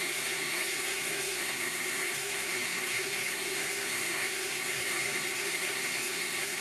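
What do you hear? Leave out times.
BKM 4 reed profiling machine switching on with its vacuum dust extractor.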